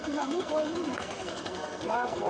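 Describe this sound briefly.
Hand hammers striking rock as stones are broken into gravel by hand.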